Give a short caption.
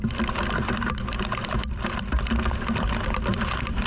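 Steady heavy rain, a continuous hiss with a low rumble underneath.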